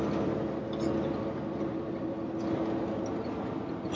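Semi truck's diesel engine running steadily while driving, heard inside the cab as a low, even drone, with a brief hiss near the end.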